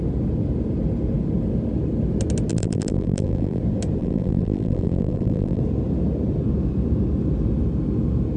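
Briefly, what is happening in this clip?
Steady low roar of an Airbus A320-family airliner's jet engines and rushing air, heard inside the cabin during the climb after takeoff.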